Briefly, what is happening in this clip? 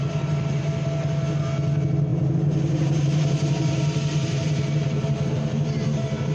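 Chinese lion dance percussion: a big drum played in a fast, continuous roll, with cymbals clashing over it.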